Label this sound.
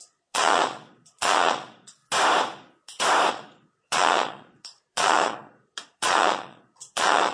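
pistol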